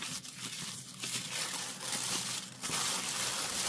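White tissue paper rustling and crinkling as a small package wrapped in it is unfolded by hand, in uneven waves of louder crinkling.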